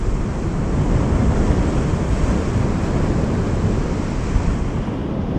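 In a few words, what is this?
ocean waves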